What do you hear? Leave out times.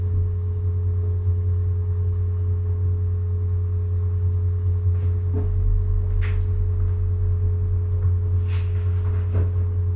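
Steady low electrical hum with a faint higher steady tone above it, and a few faint scattered clicks.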